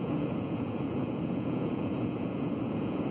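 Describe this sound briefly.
Steady cabin noise inside an Airbus A320 in flight: the even rush of airflow and engine noise.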